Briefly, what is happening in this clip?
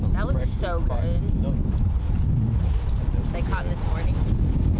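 Wind buffeting the microphone, a steady loud low rumble, with brief bits of voices in the background.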